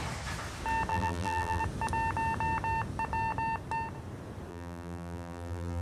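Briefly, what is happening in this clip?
Morse code beeps from a hand-keyed telegraph key.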